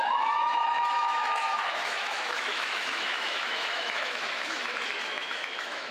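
Audience applauding in a large indoor hall, slowly fading towards the end. A few held high cries ring over the clapping in the first two seconds.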